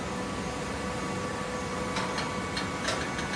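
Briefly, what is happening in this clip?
Horizontal automatic hydraulic baler running: a steady machine hum.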